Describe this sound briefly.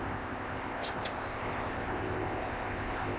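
Steady rushing of a woodland stream.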